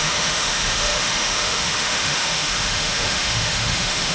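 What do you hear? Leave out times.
Compressed CO2 from a Power Tank bottle rushing through the hose and Monster Chuck into an off-road tire through a Monster Valve: a steady hiss as the tire airs up fast.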